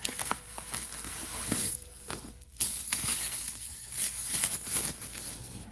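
Bubble wrap and box packaging rustling and crinkling in irregular handfuls as a stainless salt-and-pepper grinder is pulled from its box and unwrapped by hand.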